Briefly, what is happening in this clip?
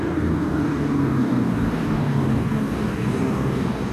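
A vehicle passing on the road.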